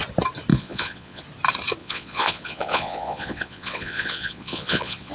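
Boots crunching and shuffling in packed snow among twigs, with irregular crunches and a few sharp clicks.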